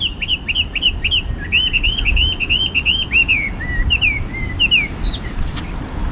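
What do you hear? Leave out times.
A songbird singing in several runs of quick, high chirping phrases with pauses between them, over a steady low rumble.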